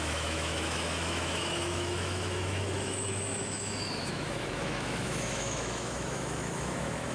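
Hino FG diesel truck towing a loaded drawbar trailer, passing close by at road speed: a steady low engine rumble with heavy tyre and road noise, and a couple of brief faint high-pitched squeals midway.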